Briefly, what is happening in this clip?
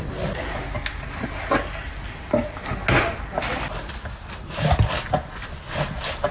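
Large kitchen knife slicing raw chicken breast on a wooden cutting board, with irregular sharp knocks of the blade against the board, a few much louder than the rest.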